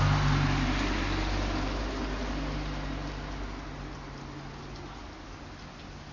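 A car's engine hum and tyre noise fading away over a few seconds as it drives off.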